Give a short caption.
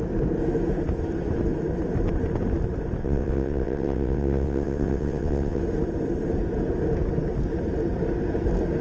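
Steady wind rush over a handlebar-mounted camera's microphone, with the tyre and road noise of a racing bicycle moving at speed.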